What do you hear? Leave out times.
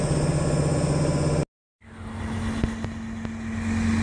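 Steady hum of a stationary train at a platform. After a short break comes the steady low drone of a red diesel railcar's engine running.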